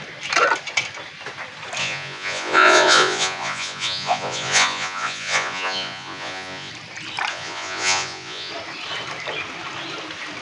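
Water splashing and sloshing in irregular bursts as small fish are washed by hand in a bowl of water, the loudest splash about three seconds in.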